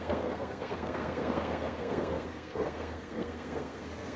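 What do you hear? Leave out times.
Wind rushing over a bicycle handlebar camera's microphone at riding speed, a steady noise.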